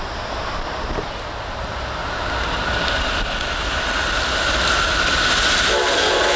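An approaching Amtrak passenger train: its rumble and a thin high whine grow as it nears, and about five and a half seconds in its locomotive sounds its multi-note horn, a chord of several steady tones.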